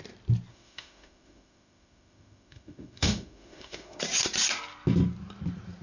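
Spring-loaded desoldering pump (solder sucker) firing with one sharp snap as it pulls molten solder off the LCD connector pins, then a quick cluster of rasping strokes and a knock as it is handled and re-cocked.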